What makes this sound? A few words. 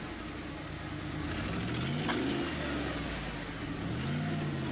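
buggy engine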